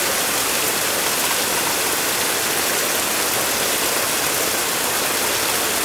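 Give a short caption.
Heavy rain falling steadily on corrugated metal roofing, an even, unbroken hiss of drops.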